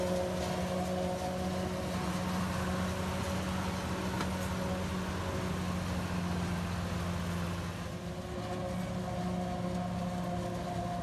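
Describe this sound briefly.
New Holland FX48 forage harvester and a Ford 4000 tractor running together at work.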